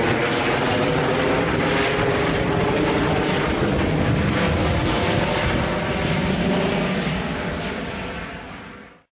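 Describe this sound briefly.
Trauma helicopter flying overhead: the steady drone of its rotor and turbine engines.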